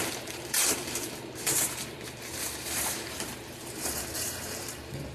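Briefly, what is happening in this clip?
Thin plastic packaging being torn open and handled.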